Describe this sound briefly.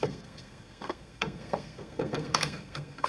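Thin plastic chainsaw bar sheath being handled and slid onto a 20-inch bar, with a series of light clacks and knocks of plastic on the bar.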